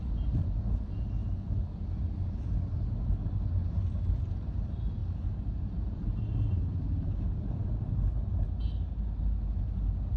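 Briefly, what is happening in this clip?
Steady low rumble and road noise of a vehicle driving through town traffic, heard from on board.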